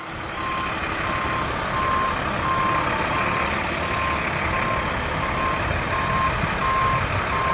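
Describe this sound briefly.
2009 International 4300 bucket truck with its DT466 turbo diesel running.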